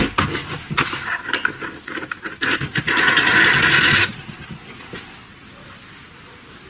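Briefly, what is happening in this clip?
Metal handling on a steel bearing housing: a long threaded bolt is pushed and turned through its ball bearing, with clicks and scrapes.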